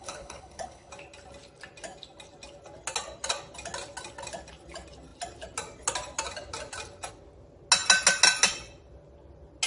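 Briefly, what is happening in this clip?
Wire balloon whisk beating a frothy mixture in a glass bowl, its wires clicking rapidly against the glass. The clicking comes in bursts.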